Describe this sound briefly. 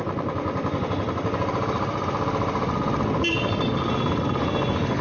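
Royal Enfield motorcycle running steadily while being ridden.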